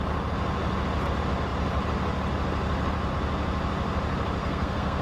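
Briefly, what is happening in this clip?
A large vehicle engine idling steadily, a low even hum.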